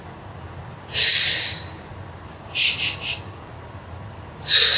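A woman breathing audibly in a rhythmic Pilates pattern of three short breaths in and one long breath out. About a second in comes a long breath out, then three quick sniffing breaths in, then another long breath out near the end.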